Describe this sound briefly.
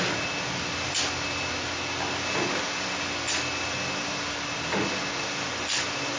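A shovel digging into a pile of loose soil and tipping it into a wheelbarrow.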